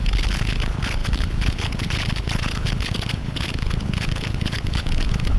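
Snowboard sliding over firm, chunky snow: a faint, uneven scraping hiss that swells and dips, over a low rumble.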